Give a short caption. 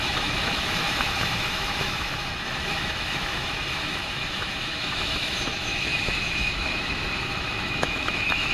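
Steady wind rushing over the microphone of a body-worn camera as a skydiver glides down under an open parachute, with a faint steady high whine running underneath.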